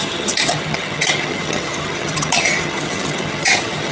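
Metal spoon clinking against a stainless-steel mixer-grinder jar while scraping thick mango lassi out into a glass: four sharp clinks, a second or so apart.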